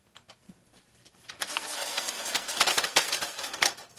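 Metal stepladder being moved: a loud rattling, scraping clatter that starts about one and a half seconds in and stops just before the end.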